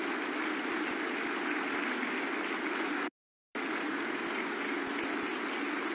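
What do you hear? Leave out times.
Sustained applause from a chamber full of lawmakers clapping together.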